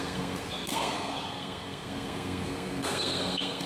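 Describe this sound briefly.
Pickleball paddles striking a plastic ball back and forth in a doubles rally.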